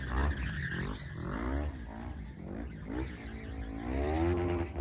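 Sport quad's engine revving up and down in quick blips as it drifts in tight circles, its tyres skidding on asphalt; about three seconds in it holds a longer, higher rev, the loudest part.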